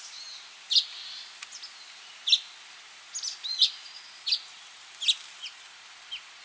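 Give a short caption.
Small birds chirping.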